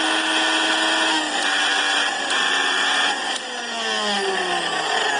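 Singer mixer grinder's motor running unloaded with no jar fitted, on its test run after rewiring with a new armature, bush and overload. It is switched off about three and a half seconds in, and its whine falls steadily in pitch as it coasts down.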